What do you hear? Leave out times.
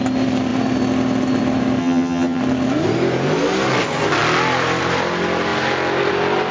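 Pickup drag truck's engine held at high revs on the starting line.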